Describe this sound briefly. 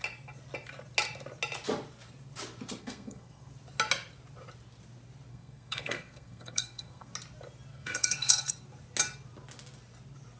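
Scattered metallic clinks and clatters of hand tools and engine parts being handled.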